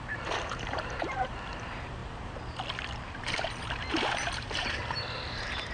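A baitcasting reel being handled, giving scattered clicks and light knocks, the sharpest about three and a half and four seconds in, over a steady low rumble.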